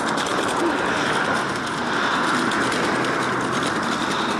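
A child's Space Scooter rolling over brick paving, its small hard wheels and step-pedal mechanism making a steady rattle of quick clicks.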